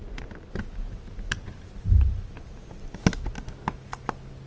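Scattered light plastic clicks and taps of fingers picking at the wrapping and seal on a CD jewel case, with a quick run of several clicks near the end. A soft low thump comes about two seconds in.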